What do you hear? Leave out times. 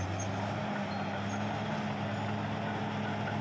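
Caterpillar D6R XL bulldozer's diesel engine running steadily under load while clearing brush.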